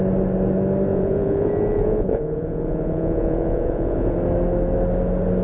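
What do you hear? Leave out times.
Renault Clio 4 RS's turbocharged four-cylinder engine pulling hard, its revs climbing steadily.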